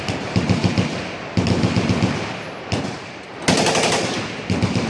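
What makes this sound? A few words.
machine pistol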